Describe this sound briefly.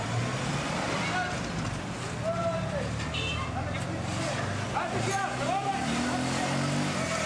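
Outdoor crowd of many people talking and calling out at once, indistinct overlapping voices, over the steady low hum of a car engine running close by.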